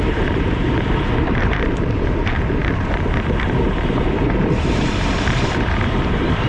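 Wind buffeting the microphone of a camera moving with a bicycle race: a loud, steady low rumble, with a few faint clicks and a brief hiss about four and a half seconds in.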